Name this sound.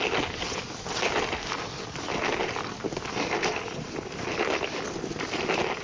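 footsteps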